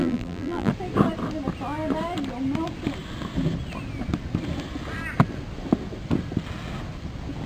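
Freshly lit wood fire of branches and sticks crackling in a cinder-block fire pit, with irregular sharp pops.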